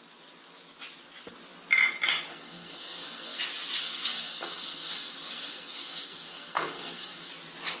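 Spatula stirring a thick frying masala in a metal kadai, scraping against the pan, with a few sharp knocks about one and a half seconds in and near the end.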